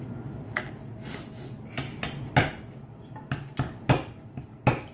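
Lobster shells being cracked open at the table: a series of about nine sharp cracks and knocks, spaced irregularly at first and coming faster near the end.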